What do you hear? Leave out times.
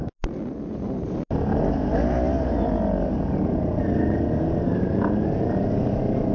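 Sport motorcycle engines revving among parked bikes. After a brief gap, a Kawasaki Ninja's engine runs steadily as it is ridden, its note rising and falling with the throttle.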